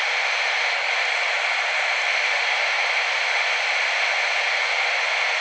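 Steady rushing cabin noise inside an Airbus A320 during taxi: the engines at low power and the air conditioning, an even hiss with no distinct events.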